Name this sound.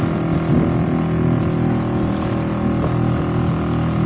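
boat engine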